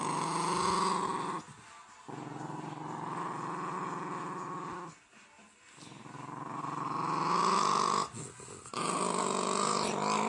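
Jack Russell terrier growling in four long, drawn-out bouts with short breaks between them; the third grows louder as it goes on. The steady growl sounds like a motorbike engine.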